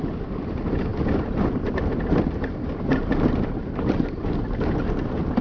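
A Honda scooter riding over a rough gravel and dirt track: a steady rumble of wind and road noise with many small clicks and knocks from stones and rattling bodywork.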